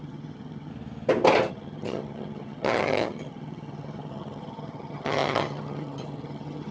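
Delivery truck's engine idling with a steady hum, with a few brief louder rushes of noise over it about one, two and a half and five seconds in.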